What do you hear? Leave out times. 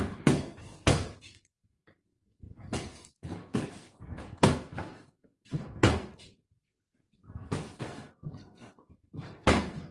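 Kicks and punches landing on a free-standing heavy punching bag: a long run of sharp thuds, often two or three in quick succession, with short pauses between.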